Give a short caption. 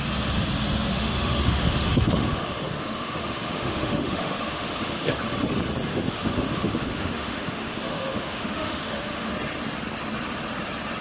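GMC C5500's 6.6L Duramax diesel running steadily at idle while the truck's hydraulics work the Altec bucket boom.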